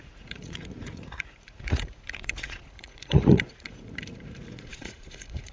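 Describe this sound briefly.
Underwater sound heard through a camera housing: a steady crackle of sharp clicks, broken several times by dull knocks and rumbles as a speared fish and the spear are handled and struggle against each other.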